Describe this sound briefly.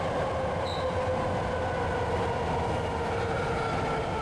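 Interior ride noise of a BART Fleet of the Future car in motion: a steady rumble of wheels on rail under the electric traction motors' whine.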